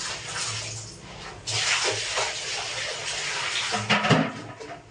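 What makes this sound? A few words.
water splashing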